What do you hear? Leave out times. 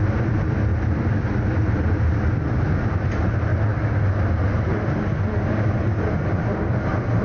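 Osaka Metro subway train running through a tunnel, heard from inside the front car.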